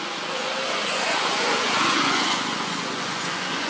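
A passing motor vehicle's engine, growing louder to a peak about one and a half seconds in, then easing off.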